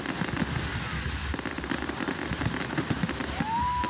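Fireworks display: a dense, continuous run of bangs and crackling from aerial shells bursting overhead. Near the end a long steady whistle rises and holds.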